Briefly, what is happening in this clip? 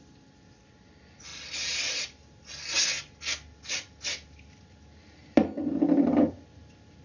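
Old grease being scrubbed and wiped off a dirt bike's shock linkage parts: bursts of rubbing strokes.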